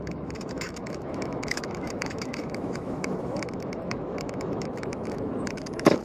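Bicycle riding along a city street, its frame and handlebars rattling over the road with traffic noise around. About six seconds in, a cluster of loud knocks and scrapes as the bike hits an opening car door and goes down.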